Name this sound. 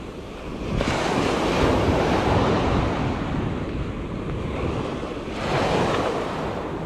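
ocean waves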